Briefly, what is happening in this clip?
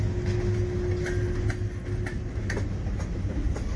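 Union Pacific freight train's cars rolling past, with a steady rumble and steel wheels clicking over the rail joints.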